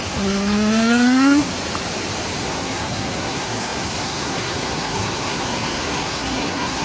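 Steady rushing of a twin waterfall, about 17 m high, and the rocky stream below it. About half a second in, a person's voice gives one short rising hum over the water.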